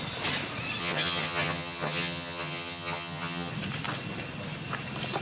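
Macaques shifting about on dry leaf litter and handling a leaf: scattered light clicks and crackles, with a sharp click right at the start.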